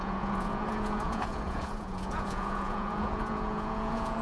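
Citroën Saxo N2 rally car's four-cylinder engine heard from inside the cockpit, running hard at high revs on the stage, its pitch climbing slowly and then dropping near the end. Short clicks and rattles sound over it.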